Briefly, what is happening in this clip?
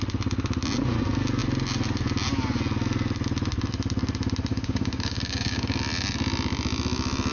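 Yamaha Raptor 700R ATV's single-cylinder four-stroke engine running under throttle, its pitch rising and falling.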